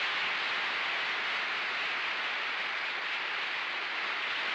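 Studio audience applauding steadily, easing off near the end.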